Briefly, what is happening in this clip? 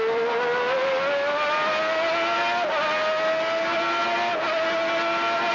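Onboard sound of a 1991 McLaren MP4/6 Formula One car's Honda V12 engine accelerating, its pitch climbing steadily. It is broken by three quick upshifts, each a brief dip in pitch.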